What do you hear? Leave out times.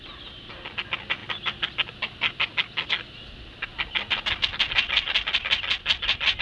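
Great blue heron nestlings begging for food while being fed, giving a fast, rhythmic run of clacking calls.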